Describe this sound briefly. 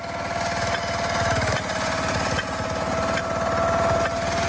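Small engine of a motorised winch running steadily while it hauls in a seine net, its note holding with a couple of brief dips and growing gradually louder.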